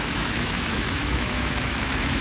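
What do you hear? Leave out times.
Steady rain.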